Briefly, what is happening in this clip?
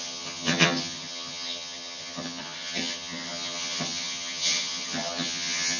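Boiled rawan beans tipped from a plastic bowl into a steel pot of sizzling masala.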